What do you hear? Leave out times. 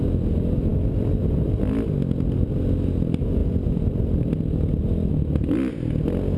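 KTM 500 EXC enduro bike's single-cylinder four-stroke engine under way, heard from a helmet-mounted camera, revving up and easing off again and again as the bike is ridden along a dirt trail. A few sharp knocks and clatter from the bike going over the rough ground are mixed in.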